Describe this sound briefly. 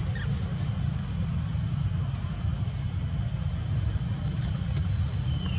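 A forest insect chorus droning steadily at a single high pitch, over a steady low rumble.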